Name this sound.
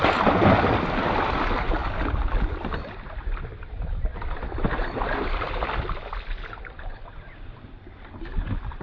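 fish splashing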